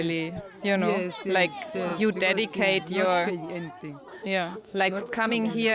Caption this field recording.
together with Donor Ncube, we talk to Notani Munkuli, an experienced weaver from Bunsiwa. Zubo Trust had sent her and five women from other wards for further training to Lupane Women Centre; now she's passing on her skills; Notani knows a lot about the practice of weaving in this area; what can she tell us about the history of the craft....?